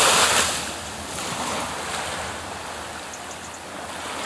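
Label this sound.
waves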